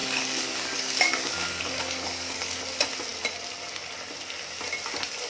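Sliced onions sizzling as they fry in hot mustard oil in an aluminium pot, stirred with a steel ladle that scrapes and gives a few light clicks against the pot.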